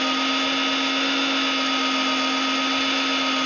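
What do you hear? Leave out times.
Vevor BRM-35 magnetic drill press motor spinning up and driving a twist drill bit through half-inch hot-rolled steel plate in one continuous pass.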